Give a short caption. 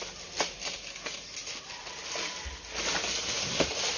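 Dry banana leaves rustling and a few sharp knocks as a bunch of saba bananas is handled on the plant.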